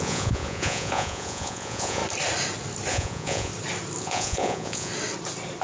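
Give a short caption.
Hands squeezing and mixing mashed boiled potato and bread in a plastic bowl: irregular squishing with soft knocks against the bowl.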